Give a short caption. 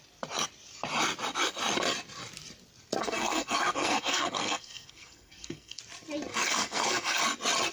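A hand tool rasping and scraping a piece of wood in bursts of quick, repeated strokes.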